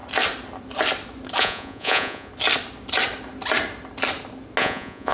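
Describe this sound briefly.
Chef's knife dicing celery on a wooden cutting board.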